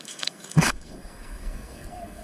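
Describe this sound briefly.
Glittery slime being stretched and squished by hand, giving off irregular sticky pops and clicks.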